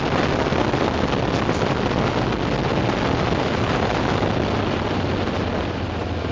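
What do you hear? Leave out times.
Ginetta race car's engine heard from inside the cockpit, running at steady revs under heavy wind and road noise.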